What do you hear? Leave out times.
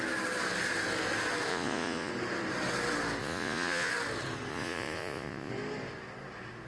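A field of IMCA Late Model dirt-track race cars at racing speed, their V8 engines revving up and down in overlapping rising and falling tones.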